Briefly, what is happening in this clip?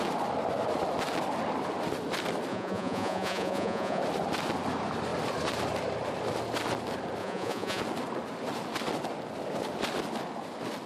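Phone microphone rubbing against the cloth of a pocket while the wearer walks: a continuous scraping rustle broken by irregular clicks and knocks.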